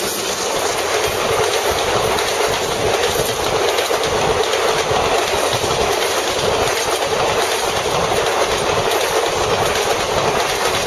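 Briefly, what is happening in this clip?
Express passenger train behind a WDM-3D diesel locomotive rushing past at speed, its coach wheels clattering over the rail joints in a fast, steady rhythm.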